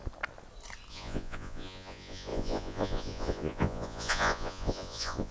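Close-miked eating sounds: wet mouth clicks and smacking while chewing soft mango pudding, with a metal spoon scraping and clicking against its cup.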